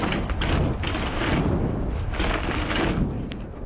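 BMX bike rolling fast over a dirt trail: tyres grinding over dirt and small rocks, with the bike rattling and knocking over the bumps and a steady low rumble of wind on the camera's microphone.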